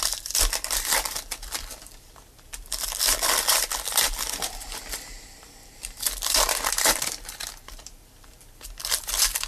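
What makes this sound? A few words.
card pack wrapper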